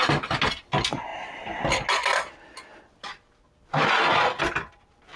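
Cracked cast iron part being turned over on a perforated steel welding table: a series of scrapes and clanks of metal on metal, with a longer scrape about three and a half seconds in.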